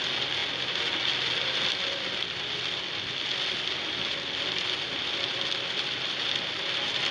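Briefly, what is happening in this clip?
Heavy rain falling on a moving car, heard from inside the cabin: a dense, steady hiss.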